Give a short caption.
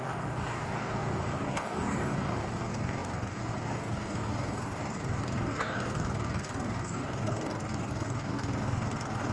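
A heavy engine running steadily, with a few sharp knocks.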